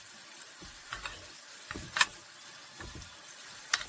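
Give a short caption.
Stir-frying enoki mushrooms, onion and tuna in a nonstick pan with two wooden spatulas: a faint steady sizzle under a few sharp clicks of wood against the pan.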